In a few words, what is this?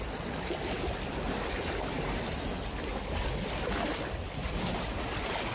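water splashing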